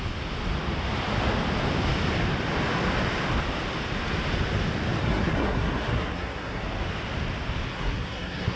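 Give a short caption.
Surf breaking and washing up a sandy beach, a steady rushing wash that swells and eases, with wind buffeting the microphone.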